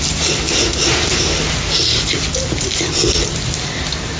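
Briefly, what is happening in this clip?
Wet hands rubbing and patting a facial cream or cleanser over the skin.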